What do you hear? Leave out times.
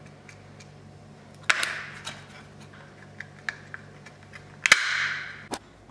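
Sharp plastic clicks and snaps as a white plastic switch housing is pressed together and closed.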